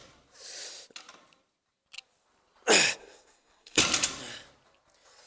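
A weightlifter breathing forcefully through heavy barbell reps: sharp, loud exhalations and grunts right at the start, about three seconds in (one grunt falling in pitch) and about four seconds in, with softer hissing breaths between.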